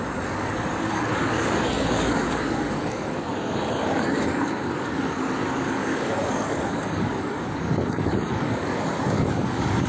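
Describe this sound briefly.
Steady rushing noise of wind on a phone's microphone mixed with road traffic.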